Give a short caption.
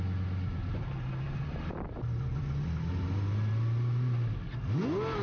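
A car launching hard.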